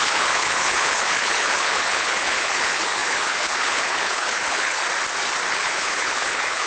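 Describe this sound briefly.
Audience applauding.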